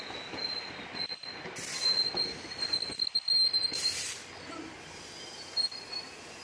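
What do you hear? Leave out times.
NJ Transit passenger coaches rolling past, their wheels squealing in a thin, high whine that comes and goes.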